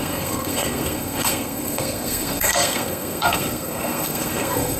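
A few faint, separate ticks over near-quiet room tone, as fluid drips from the upturned engine into a plastic drain pan.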